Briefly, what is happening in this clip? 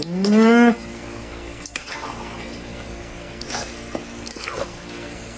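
A metal spatula stirring duck pieces in a wok, with sharp scrapes and clicks against the pan, over a steady low hum.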